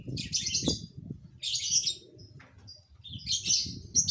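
Small birds chirping in three short high-pitched bursts, about a second and a half apart, over a low rumble.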